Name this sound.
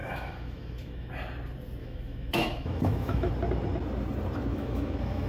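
faucet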